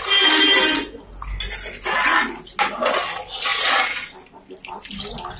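Water poured from a tumbler into an aluminium pressure cooker in about four separate pours, with a sharp knock about two and a half seconds in.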